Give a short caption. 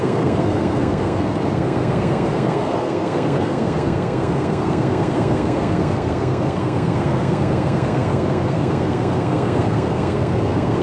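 Rows of cam and dobby water jet looms running together in a large weaving shed: a loud, steady, dense mechanical din in which no single beat stands out.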